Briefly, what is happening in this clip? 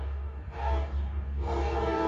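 CN diesel freight locomotive sounding its multi-note horn in a series of long and short blasts for the grade crossing, over a deep engine rumble. After the horn stops, the locomotive passes close, its engine and wheels on the rails growing louder.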